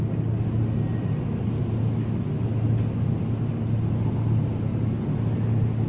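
Steady low hum of a stationary Kintetsu 22000 series electric limited express train standing at the platform, its onboard equipment running, over station background noise.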